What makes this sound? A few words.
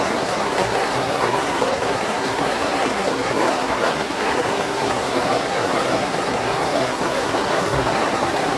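rain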